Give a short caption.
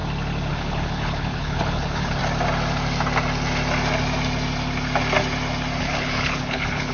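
Tractor engine running, driving the hydraulic concrete mixer, as rocks and dirt clatter around inside the turning steel drum.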